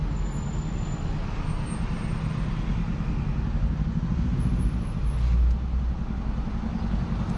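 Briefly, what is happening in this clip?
Road traffic on a city street: a steady low engine rumble.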